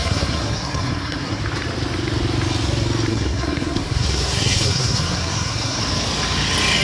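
Motor scooters running along a street: a steady low engine hum and rumble, with a scooter's engine note rising in the middle.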